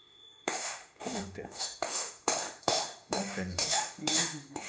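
A metal spoon scraping and knocking against a stainless-steel bowl while stirring rice with a tempering, starting about half a second in and repeating roughly twice a second, each stroke ringing briefly.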